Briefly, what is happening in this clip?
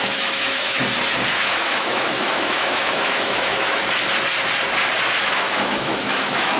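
Wall-mounted high-velocity pet dryer blowing air through its hose and nozzle.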